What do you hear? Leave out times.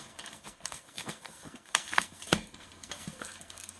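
Packing tape being pulled off the seam of a large cardboard box and the cardboard flaps being worked open: an irregular run of sharp rips, cracks and cardboard scrapes, some much louder than others.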